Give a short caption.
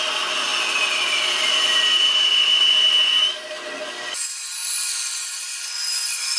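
Benchtop bandsaw cutting a hardwood blank along a curved outline: the blade hisses through the wood over a steady motor whine, the cutting noise swelling and easing as the piece is fed.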